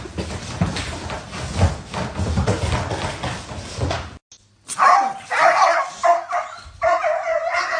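Rough rustling and handling noise, then after a brief silence, a pet animal's repeated loud calls, several in a row with short breaks.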